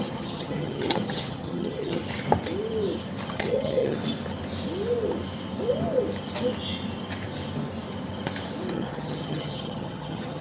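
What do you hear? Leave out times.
A pigeon cooing.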